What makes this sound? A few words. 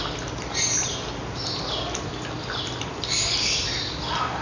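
bird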